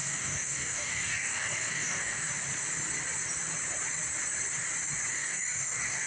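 Steady outdoor background hiss, with a constant high whine-like band and a low, uneven rumble underneath; no distinct event.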